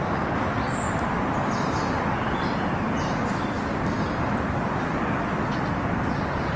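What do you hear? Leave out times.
Outdoor ambience over standing floodwater: a steady wash of noise with scattered light clicks and small splashes, and a few short, faint bird chirps.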